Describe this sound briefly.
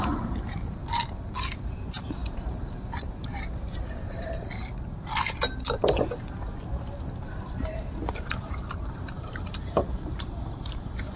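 Eating sounds: chewing and drinking, with scattered light clicks of chopsticks and glassware against plates and the table.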